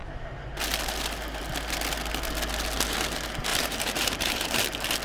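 Corn puff sticks poured from a plastic snack bag onto concrete: bag rustling and many light clicks of the puffs landing, starting about half a second in, over a low steady hum.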